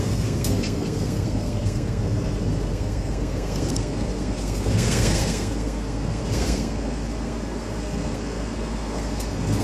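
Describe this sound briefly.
Hong Kong public light bus (minibus) cabin at speed on a highway: steady engine drone and road noise with cabin rattles.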